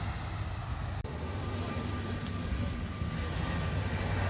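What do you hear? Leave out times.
A twin-engine jet airliner passes low on landing.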